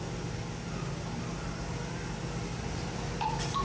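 Steady low background rumble, with a few short high notes about three and a half seconds in.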